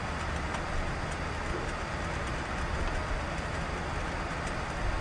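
Steady background hiss with a low hum from a home recording setup, with faint light ticks scattered through.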